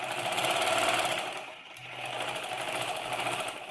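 Sewing machine stitching a seam through fabric at a steady fast rate. It eases off briefly about halfway, picks up again, and stops near the end.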